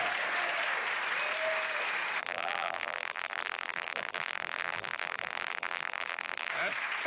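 A studio audience applauding steadily, with a few voices rising and falling above the clapping.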